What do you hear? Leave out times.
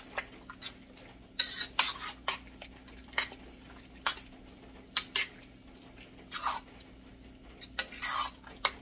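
Spoon stirring rice and kidney beans in an enamelled Dutch oven: irregular scrapes and light knocks against the pot.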